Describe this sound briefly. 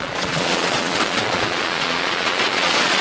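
Small waves breaking on a sandy beach and washing up the shore.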